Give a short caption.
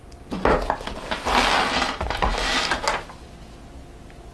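Close-miked handling sounds of an unboxing.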